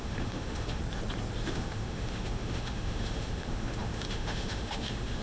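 Silicone spatula stirring a thick powdered-sugar glaze in a glass measuring cup: faint, irregular soft scraping with light ticks against the glass, busier in the second half.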